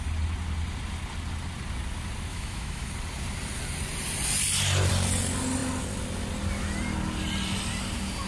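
Hino 500 dump truck's diesel engine running steadily while its raised tipper body is lowered. About halfway through, a loud rushing whoosh swells and fades over about a second.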